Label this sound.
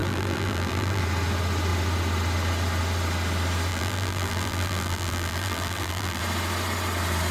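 diesel engine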